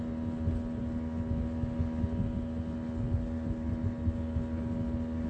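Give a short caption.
Outboard motor of a small motorboat running steadily at speed, a constant engine tone over a rumbling rush of water and wind.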